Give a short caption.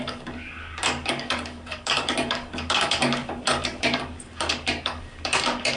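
Rapid, irregular clicking and light metallic rattling of wires and their metal terminals being handled and fitted onto an electric geyser's heating-element and thermostat terminals, over a steady low hum.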